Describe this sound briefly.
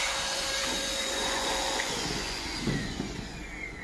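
Small electric air pump blowing air through a hose into a PVC inflatable horse, running steadily with a whine.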